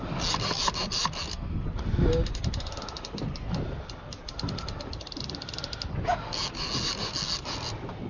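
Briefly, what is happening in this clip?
A fishing reel ratcheting and clicking as a hooked shark pulls on the line.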